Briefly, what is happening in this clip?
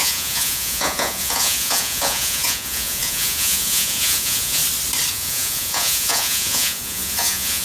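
Metal spatula scraping and clacking against a metal wok as minced pork and bamboo shoot strips are stir-fried dry, over a steady sizzle.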